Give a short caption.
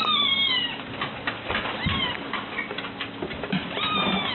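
Cats meowing in a run of short clips.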